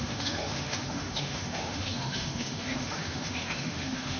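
Water in a tilapia pond: a steady wash of splashing and trickling, with a few faint sharper splashes as the fish feed at the surface.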